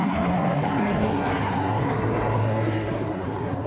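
Supermarine Spitfire Mk XIX in a display pass overhead, its Rolls-Royce Griffon V12 engine and propeller giving a loud, steady, deep engine note that fades a little near the end.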